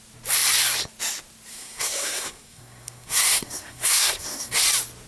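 A woman blowing about six short, breathy hissing puffs through her mouth, at irregular intervals.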